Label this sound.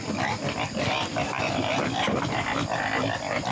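pig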